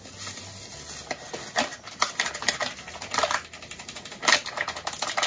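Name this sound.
packet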